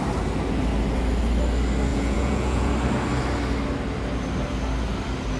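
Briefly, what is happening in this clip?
Busy city-junction traffic.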